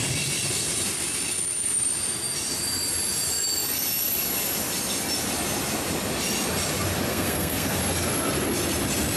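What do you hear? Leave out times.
Freight cars of a mixed freight train rolling past: a steady rumble and rattle of steel wheels on the rail, with thin, high-pitched wheel squeal that comes and goes.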